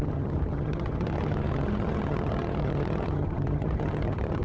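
Yamaha Mio Sporty scooter's single-cylinder engine, fitted with a 28 mm Keihin carburettor, running steadily under way. It is mixed with heavy wind noise on the microphone.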